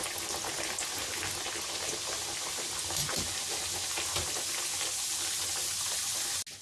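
Sambusak pastries deep-frying in hot oil in a wok: steady sizzling and crackling of the bubbling oil, with a few louder pops, stopping abruptly about six and a half seconds in.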